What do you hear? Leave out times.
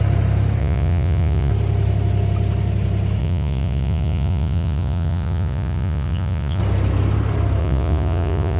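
John Deere 5310 tractor's three-cylinder diesel engine running steadily under load, pulling a reversible disc plough through dry soil.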